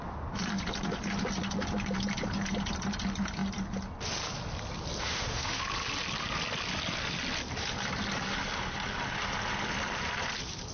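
Liquid pouring into containers in two stretches: a pour of about three and a half seconds, then a garden hose running water into a plastic jug for about six seconds, splashing as it fills.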